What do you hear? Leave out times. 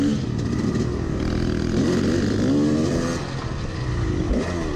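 Yamaha dirt bike engine heard up close from the rider's position, its pitch rising and falling over and over as the throttle opens and closes while riding a trail.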